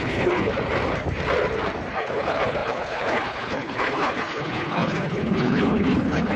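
Military fighter jet flying overhead: loud, continuous jet engine noise with a crackling, rushing texture.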